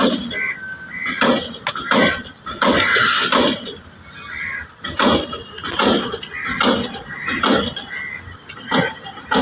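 A person chewing a bite of egg puff pastry close to the microphone: a short crunchy mouth sound with each chew, about one every three-quarters of a second.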